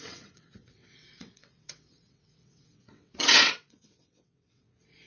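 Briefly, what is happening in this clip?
Plastic laptop parts being handled on a wooden desk.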